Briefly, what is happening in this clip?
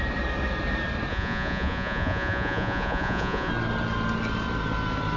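A landed helicopter's turbine engines winding down: a whine that falls slowly and steadily in pitch over a low rumble, with a few sharp clicks.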